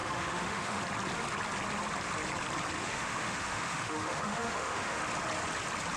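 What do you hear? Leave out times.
Mountain river rushing and splashing over boulders in a rapid: a steady, even roar of white water.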